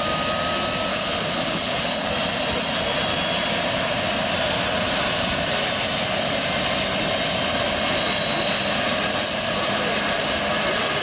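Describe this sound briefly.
Gas turbine of a large-scale RC AgustaWestland AW139 model helicopter running on the ground with its rotors turning.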